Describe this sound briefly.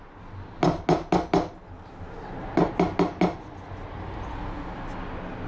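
A stainless steel milk jug of steamed milk knocked on the counter in three quick runs of four or five sharp knocks, the barista's usual way of bursting large bubbles in the foam.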